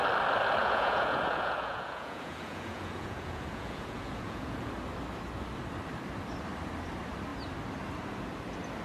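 Jet airliner engine noise, a loud even rush that cuts off about two seconds in, leaving a steady, quieter rumble of wind and background noise.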